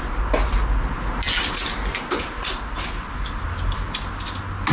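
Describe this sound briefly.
Irregular metallic clinks and knocks of steel hand tools and mill tooling being handled, set down and fitted at the spindle of a benchtop milling machine, some with a brief high ring.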